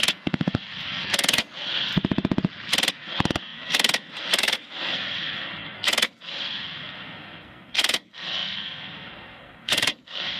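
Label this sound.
machine gun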